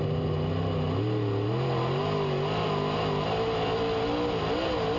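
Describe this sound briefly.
Dirt-track race car engine heard from inside the car, loud and continuous, its pitch climbing as it is driven hard down the straights and dropping as the throttle is lifted into the turns, over and over, lap after lap.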